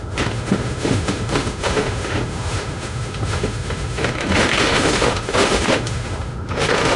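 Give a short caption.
Kitchen work sounds: scattered clicks and light clatter.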